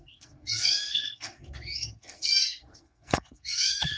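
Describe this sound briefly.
Caged finch chirping.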